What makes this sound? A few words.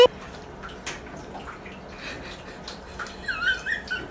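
baby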